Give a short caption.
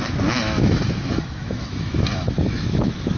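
Enduro dirt bike engines revving on an off-road course.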